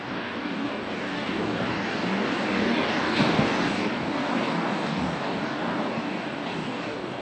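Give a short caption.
A vehicle passing along the street.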